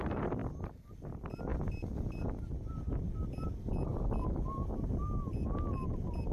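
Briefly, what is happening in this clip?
Heavy wind rumble buffeting the microphone, with a thin, wavering whistle-like tone coming and going over it.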